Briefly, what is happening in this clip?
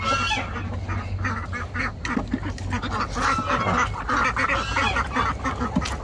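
A flock of domestic ducks and geese calling, quacking and honking.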